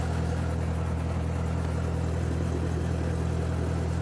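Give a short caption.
Helicopter engine and rotor running steadily at a low, even drone, heard from inside the cockpit.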